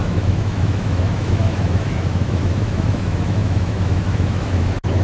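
Steady low drone of a wooden excursion boat's engine under way, with wind buffeting the microphone and water rushing past the hull. The sound breaks off for an instant near the end.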